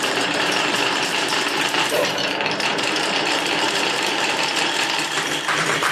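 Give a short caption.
Dozens of glass marbles rolling together down grooved wooden Cuboro marble-run tracks, a dense, steady clatter of clicks as they knock against the wood and each other and drop into a wooden basin.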